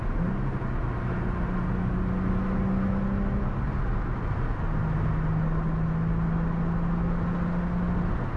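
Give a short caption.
Nissan 350Z's V6 engine heard from inside the cabin while driving, with road and tyre noise.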